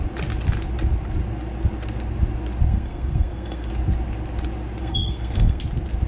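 Plastic soft-bait package crinkling and crackling in irregular clicks as it is handled and opened, over a steady low hum.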